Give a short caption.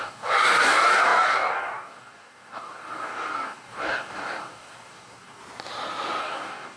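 A man's heavy breathing under exertion while holding a glute bridge.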